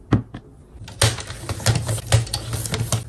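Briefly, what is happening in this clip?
Paper being cut on a sliding paper trimmer.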